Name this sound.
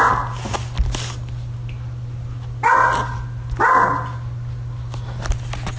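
cat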